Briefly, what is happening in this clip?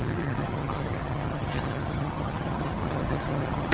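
Steady outdoor traffic noise from nearby road and parking-lot cars.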